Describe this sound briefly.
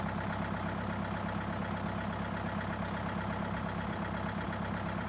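Scania Super 50 truck's diesel engine running steadily, powering the aerial lift's hydraulics as the boom is raised.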